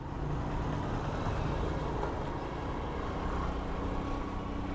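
City road traffic: vehicle engines running with a steady low rumble of traffic noise.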